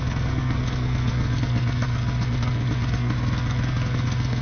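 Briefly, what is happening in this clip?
1979 Scorpion Whip TKX 440 snowmobile's two-stroke Cuyuna engine idling steadily at an even pitch.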